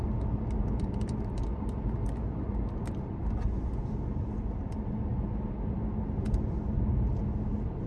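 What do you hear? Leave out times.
Steady road noise inside a car cruising on a motorway: a low rumble of tyres and engine.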